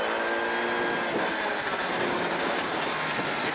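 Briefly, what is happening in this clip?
Rally car's engine heard from inside the cockpit, pulling hard at full throttle with rising revs.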